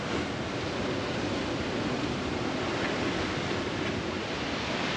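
Big sea swell: surf washing and breaking in a steady rush of noise.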